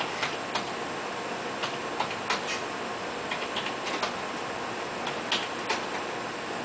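Computer keyboard keys clicking irregularly in small clusters as numbers are typed into a spreadsheet, over a steady faint hiss.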